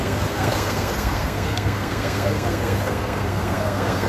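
A small motorboat's engine running steadily, a low even hum under wind and water noise.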